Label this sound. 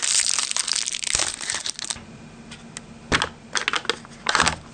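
straw wrapper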